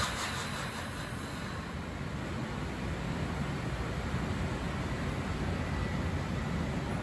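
Long Island Rail Road electric commuter train starting to pull out of an underground platform: a steady low rumble, with a burst of hiss in about the first second and a half.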